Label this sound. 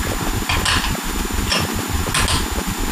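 drive bracket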